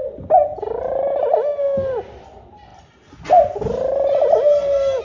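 Male ringneck dove giving two long coos, each about a second and a half, starting sharply with a short pause between them. This is the nest call by which the male summons the female to the nest.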